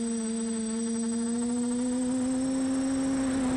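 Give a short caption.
Multirotor drone's electric motors and propellers buzzing steadily.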